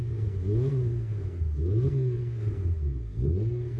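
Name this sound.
car exhaust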